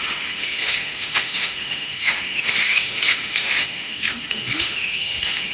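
Footsteps crunching on dry leaf litter, irregular and about one or two steps a second, over a steady high-pitched insect drone.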